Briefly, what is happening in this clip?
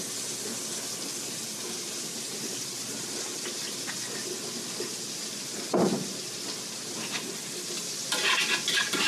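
Turkey patties sizzling in fat in a skillet, a steady hiss.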